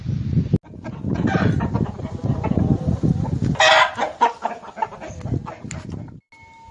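Chickens clucking, with a loud squawk about three and a half seconds in; the sound cuts off suddenly near the end.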